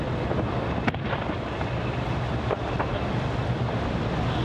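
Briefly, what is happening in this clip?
Aerial firework shells bursting at a display: several sharp bangs stand out over a steady, continuous din.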